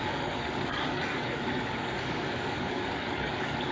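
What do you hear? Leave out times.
Cubes of eggplant deep-frying in hot oil in a pan: a steady sizzle, with a couple of light ticks.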